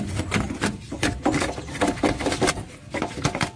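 Irregular scraping and knocking of a metal rod against the grimy, oil-caked front suspension of a van, several short sharp clicks a second as caked dirt and grease are worked loose.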